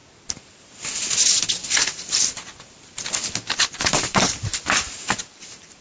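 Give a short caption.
Glossy paper DVD insert booklet being handled.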